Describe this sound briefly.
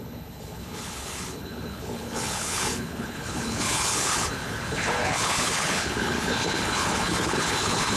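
Union Pacific Big Boy No. 4014, a 4-8-8-4 articulated steam locomotive, working past on its break-in run.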